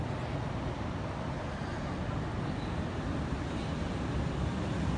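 City street traffic: cars passing on a busy road, a steady low rumble.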